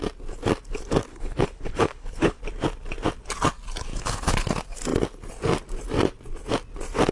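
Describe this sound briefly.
Hard crushed ice being bitten and chewed.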